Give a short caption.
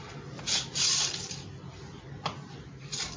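A broom sweeping a concrete floor in short, separate strokes, brushing leaves and grit.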